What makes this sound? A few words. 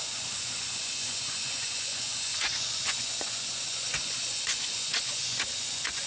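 insects; tamping pole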